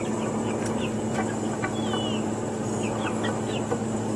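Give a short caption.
Young chickens (pullets) making short, scattered chirps and soft clucks.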